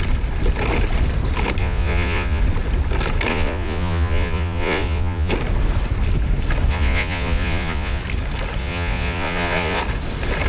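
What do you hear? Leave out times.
Strong wind buffeting the microphone over sea waves lapping the shore.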